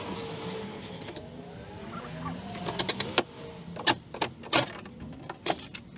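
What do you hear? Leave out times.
Hand tools clinking and knocking in many sharp, irregular clicks during the tear-off of old wood soffit and fascia, with a low engine hum underneath.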